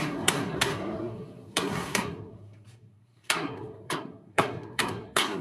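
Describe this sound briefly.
Hammer driving a cold chisel through the rusted sheet-steel floor pan of a VAZ 2121 Niva.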